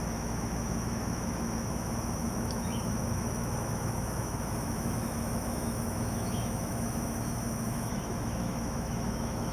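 Steady high-pitched chorus of insects, with a steady low hum underneath and a few faint short chirps.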